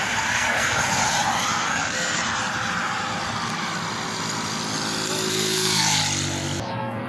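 Suzuki Raider 150 Fi motorcycle engines at high revs as the bikes race past, the engine note falling in pitch as one goes by about six seconds in. The sound breaks off abruptly soon after, giving way to a steadier engine hum.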